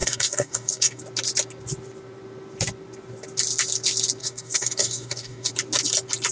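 Glossy Topps Chrome trading cards being handled: a rapid, crisp crackling rustle in two spells, with a short pause a little before halfway.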